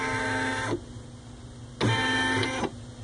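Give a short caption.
Baby Lock Ellure Plus embroidery unit driving the hoop in six short motor runs with brief pauses between, tracing the outline of the embroidery area to check the design's placement on the fabric.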